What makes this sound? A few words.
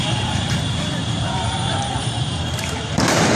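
tear gas launcher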